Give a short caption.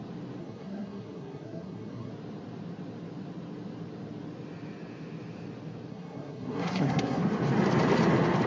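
Automatic car wash machinery running: a steady low hum.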